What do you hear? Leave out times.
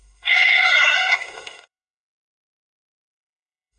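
Long-haired white cat meowing.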